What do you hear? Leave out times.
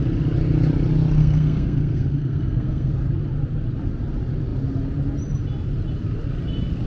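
City street traffic.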